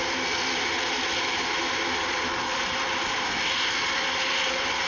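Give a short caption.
Airbus A400M Atlas's four turboprop engines running at low power while the aircraft taxis and turns on the runway. The sound is a steady propeller drone with a steady high whine, and the level holds even throughout.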